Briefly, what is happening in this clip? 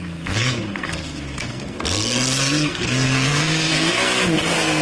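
Jeep Cherokee XJ race truck's engine revving hard and easing off again and again as it throws itself through a dirt slalom, with a hiss of tyres spinning and spraying dirt.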